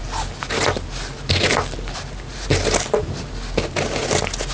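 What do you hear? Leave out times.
Irregular sharp knocks and taps, about ten of them.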